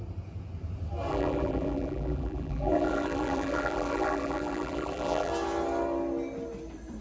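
Diesel locomotive's multi-tone air horn sounding for a grade crossing: after a pause of about a second and a half, one blast runs straight into a long blast of nearly four seconds that stops as the locomotive reaches the crossing. The engine's low rumble sits under the horn, and the wheels clatter over the rails near the end as the locomotive passes.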